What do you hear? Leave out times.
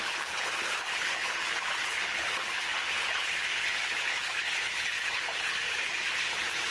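Hot oil sizzling loudly and steadily as food deep-fries in a pot.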